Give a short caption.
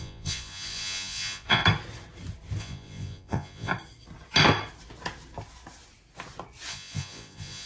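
Kitchen work: utensils and dishes knocking and scraping.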